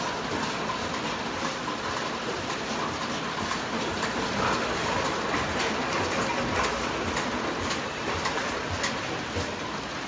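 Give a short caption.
PET bottle unscrambler line running at 120 bottles a minute, feeding bottles into pucks.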